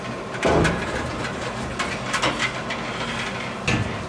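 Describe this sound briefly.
Metal fuel and ice-water tank knocking and scraping against the car's body as it is set into the cut-out floor opening.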